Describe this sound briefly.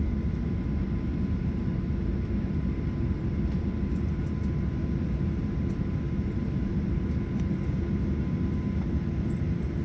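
Jet airliner cabin noise: a steady low rumble of the engines and airflow, with a thin steady whine over it, neither rising nor falling.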